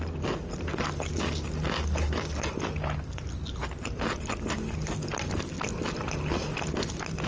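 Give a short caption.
Close-miked chewing and biting of crispy breaded fried chicken: a dense run of small crunches and crackles from the crust.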